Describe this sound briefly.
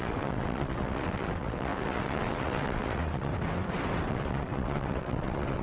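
DJI Phantom 2 quadcopter's motors and propellers whirring, picked up by the GoPro on board, with wind buffeting the microphone.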